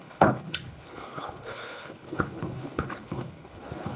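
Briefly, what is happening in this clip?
Eating sounds: wet chewing and lip smacking with many small irregular clicks, and fingers squishing rice and gravy.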